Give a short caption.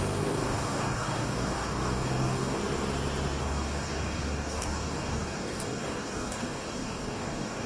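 1900 class diesel railmotor RM1901 pulling away, its engine running with a low throb that fades as it draws off.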